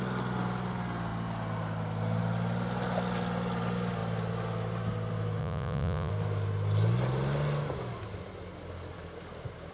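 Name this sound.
jeep engine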